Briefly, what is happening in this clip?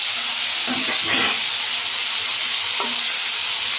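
Steamed cauliflower stalks and leaves sizzling in hot oil in a metal wok, a steady frying hiss.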